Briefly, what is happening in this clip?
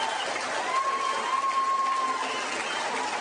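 A large audience applauding in a long, steady ovation, with voices cheering and calling out over the clapping.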